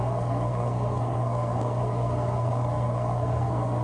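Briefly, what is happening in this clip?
Aquarium pump running: a steady low hum with the sound of moving water over it.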